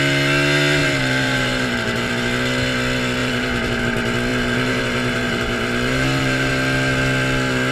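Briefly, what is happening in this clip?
1979 Ski-Doo Blizzard 5500 snowmobile's two-stroke engine running.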